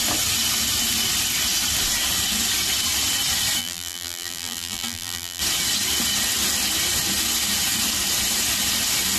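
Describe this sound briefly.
Water tap running steadily into a sink.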